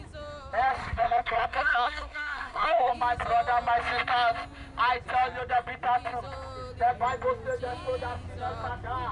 Torino Corso Regina Margherita, Torino TO, Italie - Turin - Prédicatrice
Turin - Italie
À l'entrée du marché - prédicatrices : "Give your life to Jesus Christ ! Do not die and go to hell !"